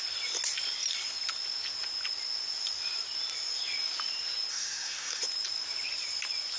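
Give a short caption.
A steady high-pitched insect drone, with sharp clicks of a metal spoon against a bowl.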